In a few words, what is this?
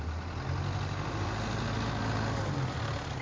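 tractor engine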